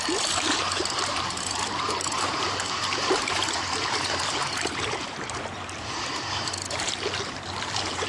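Small waves lapping and trickling at the shoreline, with a spinning reel being wound as a hooked fish is brought in.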